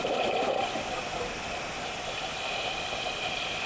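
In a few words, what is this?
scuba bubbles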